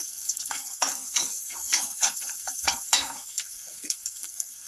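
Chopped onion, curry leaves and green chillies sizzling in hot oil in a metal kadhai while a steel ladle stirs them, scraping and knocking against the pan. The ladle strokes come thick and fast for the first three seconds or so, then grow fewer and lighter.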